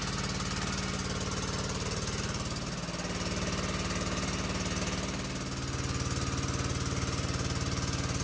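Small inboard engine of a wooden river ferry boat running steadily under way, getting louder about five and a half seconds in.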